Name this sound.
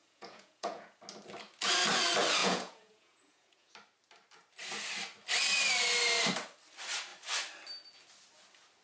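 cordless drill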